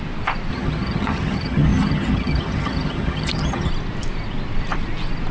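A man eating a peeled boiled egg: scattered small mouth and chewing clicks over a steady low outdoor rumble, with one short low hum about one and a half seconds in.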